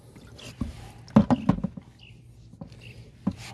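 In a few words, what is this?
scrubbing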